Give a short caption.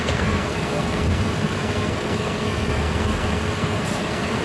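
Steady rumble of a city bus in motion heard from inside the passenger cabin: engine and road noise.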